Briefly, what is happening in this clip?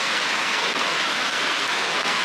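Heavy rain falling steadily: an even hiss with no let-up.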